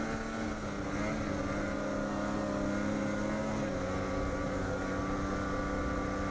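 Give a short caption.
Polaris Matryx Assault 146 snowmobile's two-stroke engine running steadily at trail speed, its pitch stepping slightly up and down with the throttle.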